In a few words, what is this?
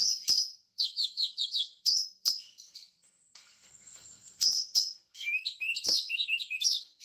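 thrush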